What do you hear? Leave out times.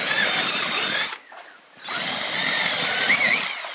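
Handheld electric drill boring holes into a plywood panel, running in a series of bursts with short pauses between them: about four short bursts.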